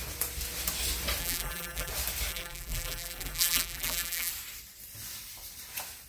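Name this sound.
cat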